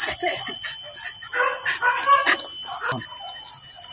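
Hunting dog giving short whines and yelps amid rustling through leaf litter and brush, over a steady high-pitched ringing drone.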